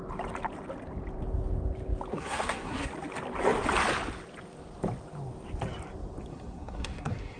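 Water splashing and churning beside a kayak as a large hooked bat ray thrashes at the surface, building to its loudest about four seconds in, with scattered small clicks and knocks.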